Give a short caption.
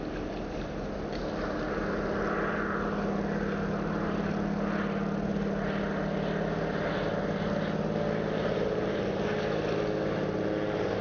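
Celebrity Millennium cruise ship passing close by.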